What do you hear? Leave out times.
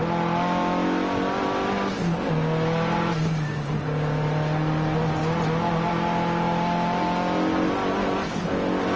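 Opel Calibra Turbo hillclimb car's turbocharged engine heard from inside the cockpit, running hard at high, fairly steady revs at racing speed.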